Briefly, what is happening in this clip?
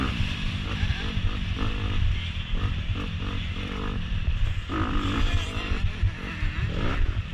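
Dirt bike engine ridden hard on a rough track, its revs climbing and dropping over and over as the rider works the throttle and gears.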